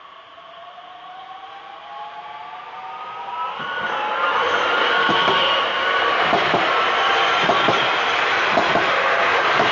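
Regional multiple-unit train passing close by: a whine that rises in pitch as it approaches, then loud running noise with pairs of wheel clacks about once a second as each bogie passes.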